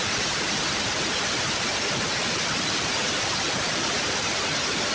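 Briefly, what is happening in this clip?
Steady, unbroken rush of a waterfall, an even hiss with no rise or fall.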